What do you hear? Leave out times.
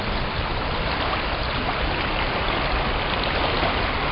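Steady rushing of a swollen, fast-flowing river in flood.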